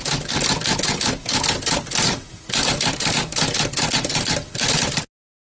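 Typewriter keys typing in a rapid run of clicks, with a brief pause about two and a half seconds in, stopping abruptly about five seconds in.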